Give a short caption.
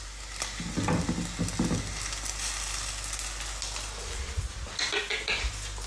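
Food sizzling as it fries in a non-stick frying pan on a gas hob.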